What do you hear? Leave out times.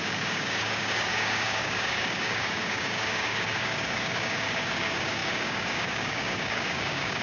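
Microlight trike in steady flight: its engine and pusher propeller running at a constant setting, mixed with the rush of air past the airframe.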